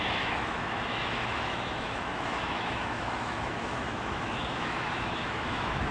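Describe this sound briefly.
Jet airliner engines at takeoff power, a loud steady rush.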